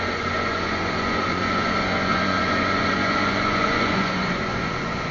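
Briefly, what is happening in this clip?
Motorcycle engine running with wind and road noise, picked up by a budget helmet-mounted action camera's built-in microphone.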